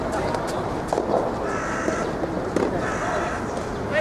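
Soft tennis rally: sharp pops of the soft rubber ball off the rackets, two loud ones about a second and a half apart, with two short harsh calls between and after them.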